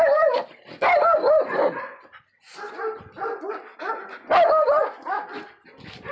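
Dog barking and yipping: long, loud barks near the start, about a second in and about four and a half seconds in, with a run of shorter, quicker yips between and after.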